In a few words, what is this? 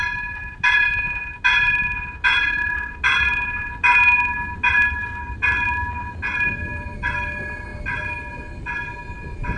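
train bell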